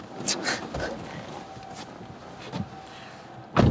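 A car door slammed shut, heard from inside the cabin: one loud thud near the end, after a few seconds of light rustling and small knocks as the driver climbs out. The cabin goes quiet once the door is shut.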